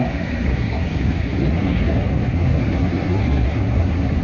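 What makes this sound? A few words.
ocean waves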